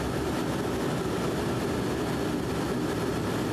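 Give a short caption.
Steady cabin drone of a DHC8-Q400's Pratt & Whitney PW150A turboprop engines and propellers at taxi power, heard from inside the passenger cabin.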